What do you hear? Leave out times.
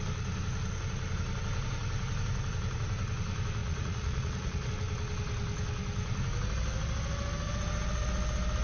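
Electric drill spinning a Scintilla Vertex magneto by its drive shaft to test it for spark.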